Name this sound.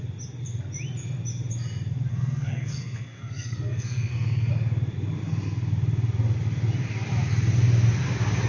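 engine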